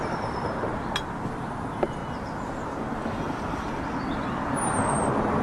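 Steady outdoor background noise like distant road traffic, with a couple of light clicks as china is set on the table and a brief bird chirp near the end.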